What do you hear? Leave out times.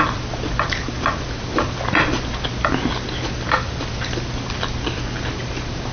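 Soft chewing of snow crab meat with scattered light clicks and crackles as the crab legs are picked apart by hand.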